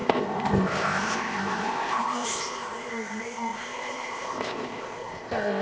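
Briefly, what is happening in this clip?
Rally car engines revving high and hard, with tyre squeal, across a few abrupt cuts.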